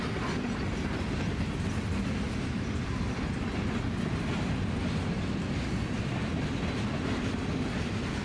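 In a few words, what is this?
freight train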